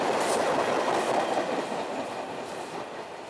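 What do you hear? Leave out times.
SEPTA Silverliner V electric multiple-unit train accelerating out of a station past the listener. Whining tones rise in pitch as it picks up speed, and the wheels clatter over the rail joints.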